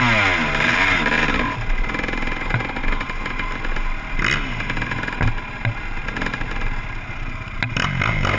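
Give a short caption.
Dirt bike engine ridden hard on a motocross track, its pitch rising and falling again and again as the throttle is worked through the corners and straights.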